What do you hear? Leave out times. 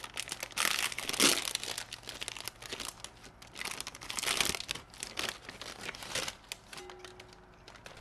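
Plastic wafer-bar wrappers crinkling and tearing as a multipack bag is opened and the single bars are unwrapped, in irregular bursts of crackling.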